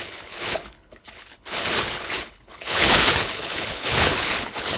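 Thin plastic bag rustling and crinkling as it is handled and pulled open, in three bursts with short pauses between.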